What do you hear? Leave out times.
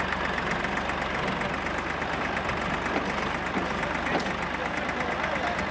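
Farm tractor's diesel engine running steadily at idle, with a fast, even firing beat.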